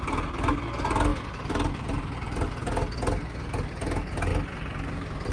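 A vehicle engine running steadily, a low rumble with uneven pulses.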